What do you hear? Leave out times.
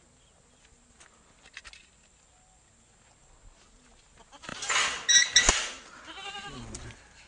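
Goats bleating: a few faint calls early.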